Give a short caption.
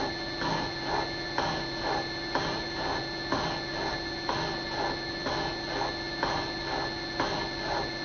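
Bridgeport mill slotting head running, its ram stroking the cutter up and down to cut a keyway in a motor coupler.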